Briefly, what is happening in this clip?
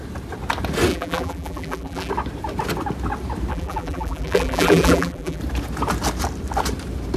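Guinea pigs pattering and rustling about on a puppy pad among cardboard boxes, with many small clicks and scuffs.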